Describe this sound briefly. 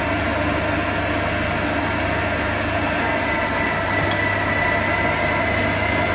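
Meat-grinder attachment of an electric kitchen machine running steadily with a low hum while hot chili peppers are pushed through it.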